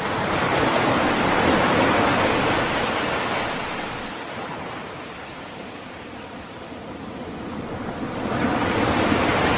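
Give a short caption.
Ocean surf.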